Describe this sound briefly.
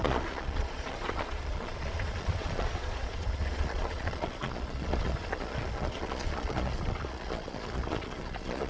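Mountain bike rolling over a loose, stony dirt track: tyres crunching over gravel and flat stones, with many small rattles and knocks from the bike.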